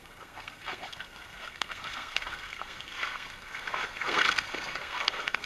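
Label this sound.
fish splashing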